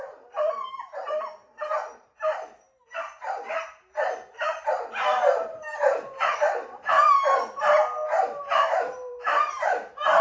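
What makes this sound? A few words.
dog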